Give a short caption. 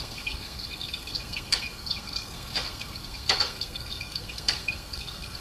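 Brake fluid dripping from the bleed hose into a catch bottle while a motorcycle's rear brake is bled: about eight soft drips at irregular intervals, faint.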